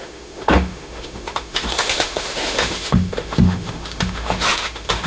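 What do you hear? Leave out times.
Foil-wrapped trading card packs crinkling as they are pulled from cardboard boxes and stacked by hand, in irregular rustles and short crackles.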